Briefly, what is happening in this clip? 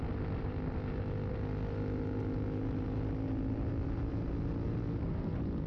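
Single-cylinder four-stroke clone engine of a dirt-track racing kart running hard, heard from the driver's seat.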